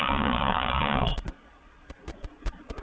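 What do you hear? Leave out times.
Hookah bubbling as smoke is drawn through the hose.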